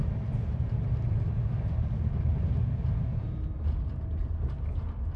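Steady low rumble of a moving Indian Railways passenger coach, heard from inside the carriage.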